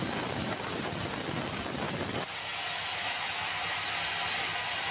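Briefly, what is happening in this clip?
Sawmill band saw ripping a board of dry bengkirai (yellow balau) hardwood.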